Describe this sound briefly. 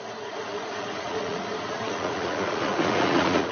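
Metal lathe running with its four-jaw chuck spinning a hydraulic cylinder.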